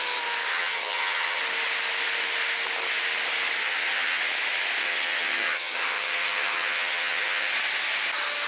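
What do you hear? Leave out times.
Electric ducted fan of a Freewing L-39 model jet whining in flight over a steady rush of air.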